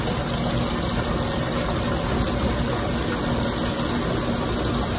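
A steady, even rushing noise with a faint low hum underneath, unbroken throughout.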